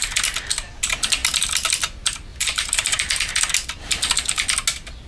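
Typing on a computer keyboard: several quick runs of keystrokes separated by short pauses, stopping near the end.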